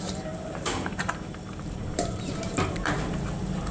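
A few light clinks of utensils against a steel kadhai as spinach is tipped in and stirred into a thick milky curry, the sharpest about three seconds in.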